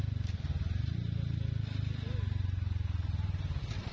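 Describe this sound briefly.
Motorcycle engine running while riding, its pitch rising and falling repeatedly as the throttle opens and closes, with rushing road and wind noise at times.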